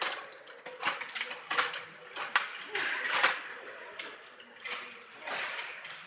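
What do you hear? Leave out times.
Stiga table hockey in play: the control rods are pushed and twisted, and the plastic figures and puck clack against each other and the boards in irregular sharp clicks and rattles.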